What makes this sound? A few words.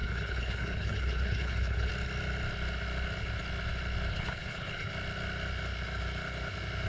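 kart engine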